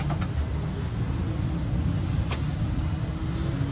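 Steady low rumble of road traffic, with a few light clicks near the start and one sharper click about two and a half seconds in.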